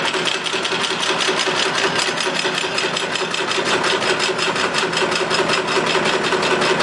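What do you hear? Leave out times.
CNC channel letter bending machine running, feeding and bending an aluminium profile strip into a letter shape.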